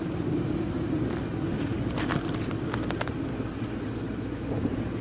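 Distant Sherp amphibious ATVs' diesel engines running steadily as the vehicles crawl over river ice, with a handful of sharp clicks about two to three seconds in.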